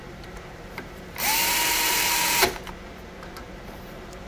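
Cordless drill driving one of the solenoid screws on a 7.3 Powerstroke HEUI injector. The motor starts about a second in, its whine rising quickly and then holding steady for just over a second, and it stops sharply as the screw runs down.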